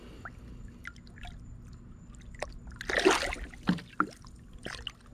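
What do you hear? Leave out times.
Water dripping and lapping as a snook is held by the jaw in the water for release.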